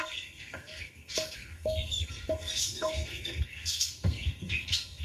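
A wooden spatula knocks against a frying pan and a ceramic plate as stir-fried water spinach is scraped out onto the plate. There are about two short ringing knocks a second at first, then two more spaced out. Birds chirp in the background.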